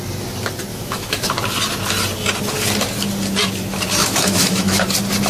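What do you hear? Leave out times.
Hands handling a cardboard phone box, its lid and inserts: scattered light taps, clicks and rustles of card, over a steady low hum.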